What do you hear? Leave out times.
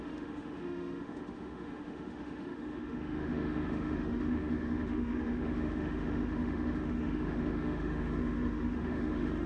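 Narrowboat engine idling steadily.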